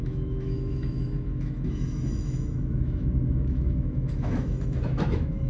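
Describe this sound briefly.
GWR Hitachi Intercity Express Train heard from inside the carriage as it pulls away and accelerates.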